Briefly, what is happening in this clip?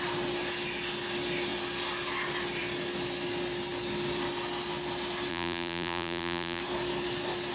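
Abrasive blast cabinet.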